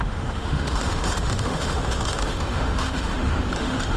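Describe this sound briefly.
Mountain bike riding fast down a dirt trail: steady wind buffeting on the camera microphone, with the tyres rolling over dirt and gravel and the bike clicking and rattling over bumps.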